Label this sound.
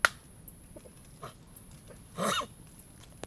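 knife chopping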